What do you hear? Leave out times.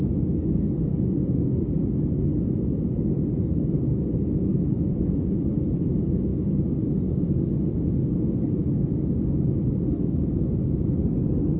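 Cabin noise of a Boeing 737-700 in its climb after takeoff, heard from a window seat: the CFM56-7B engines and the airflow make a steady, low drone that does not change.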